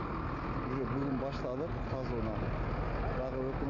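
Steady drone of a heavy vehicle's engine running, with a man speaking over it in short phrases.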